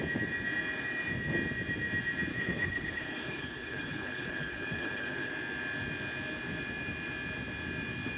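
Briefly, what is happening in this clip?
A ScotRail Class 385 electric train standing at the platform, its on-board equipment giving a steady high whine of several tones over a low rumble.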